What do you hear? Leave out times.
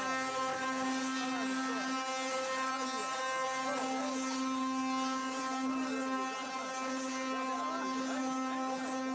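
Ox cart's wooden axle singing as the cart rolls (the carro de boi's 'canto'): a steady, droning whine with many overtones, with thinner squeals over it that rise and fall in pitch.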